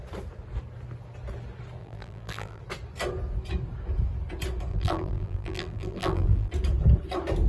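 Wooden caster cart rolling over asphalt: a steady low rumble with scattered clicks and knocks, and a louder bump near the end.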